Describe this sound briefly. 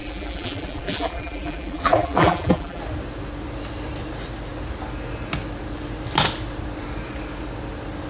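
Scattered clinks and knocks of kitchen utensils and cookware.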